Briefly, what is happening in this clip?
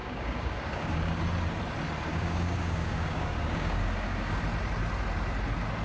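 Backhoe loader's diesel engine running steadily as the machine works and drives over loose soil with its front bucket.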